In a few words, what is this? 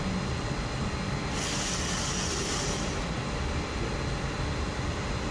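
workshop noise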